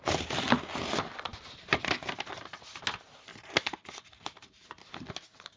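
A paper page being torn out of a paperback journal, then the loose sheet folded and creased by hand, crinkling. The tearing is densest in about the first second; the crinkles grow sparser toward the end.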